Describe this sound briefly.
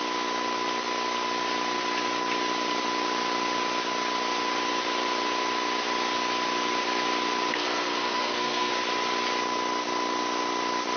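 Steady hiss with a constant high whine and a low hum underneath, unchanging throughout: the background noise of an old videotape recording, with no other sound standing out.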